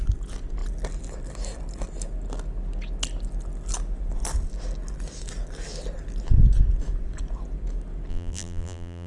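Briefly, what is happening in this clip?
Close-miked crunching and chewing of crispy kerupuk crackers from a plate of asinan sayur in peanut sauce: a long run of sharp, irregular crunches.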